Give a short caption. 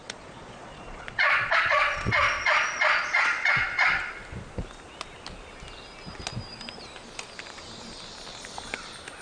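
Wild turkey calling.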